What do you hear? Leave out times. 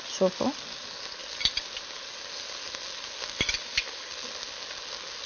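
Steady sizzling hiss from a pot of cooked rice on a lit gas burner, with a few sharp clicks of a metal spoon against the pot as the rice is stirred.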